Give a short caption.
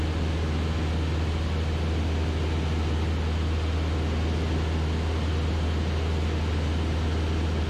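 Single-engine piston airplane's engine and propeller droning steadily in cruise, heard inside the cabin as a loud, even deep hum with airflow hiss over it.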